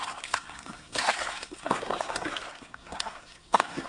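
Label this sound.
water splashing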